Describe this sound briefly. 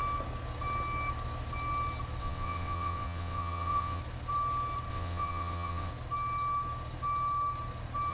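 Backup alarm beeping: an even, unbroken run of single-pitch beeps over the steady low rumble of a diesel engine as a 2000 Mack RB dump truck reverses slowly.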